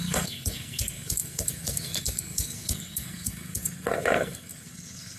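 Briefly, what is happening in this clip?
Hard stone-on-stone knocks as spices are crushed on a flat grinding stone: a few scattered knocks.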